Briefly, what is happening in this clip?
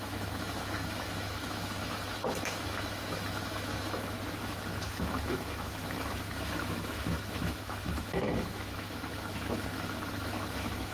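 Chicken-stock sauce with lemon and herbs bubbling steadily in a pan on the stove. A few sharp knocks of a utensil on the pan break in.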